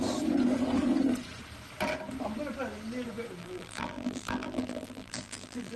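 A stainless-steel spatula stirring a bubbling, frying curry base in a large aluminium stockpot, loud for the first second and a half. It then scrapes the pot with a wavering, squeaky sound, and gives a few sharp knocks on the metal.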